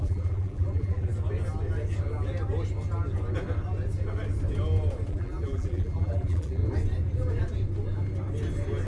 train arriving zurich airport, diner
recorded in restaurant car. background: constant beeping from defective refrigeration. recorded june 8, 2008. - project: "hasenbrot - a private sound diary"